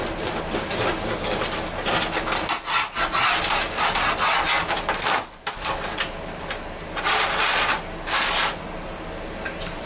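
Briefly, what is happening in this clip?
A knife sawing lengthwise through a crusty loaf of Italian bread: a run of rasping strokes through the crust.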